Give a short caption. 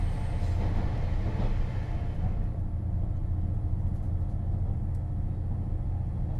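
Running sound of a KiHa 48 500-series diesel railcar heard from on board: a steady diesel engine drone with wheel-on-rail rumble.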